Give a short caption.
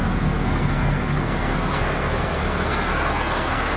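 Caterpillar 3126E inline-six diesel engine of a Ford F750 idling steadily.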